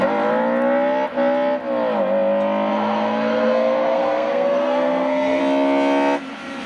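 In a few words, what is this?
car engine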